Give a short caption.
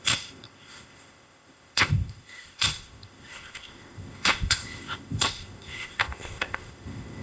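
Strike Industries ambidextrous AR-15 safety selector with a 60-degree throw being thumbed between safe and fire. It gives about eight sharp metallic clicks at irregular intervals as it snaps into its detent positions, a positive engagement from a new selector not yet broken in.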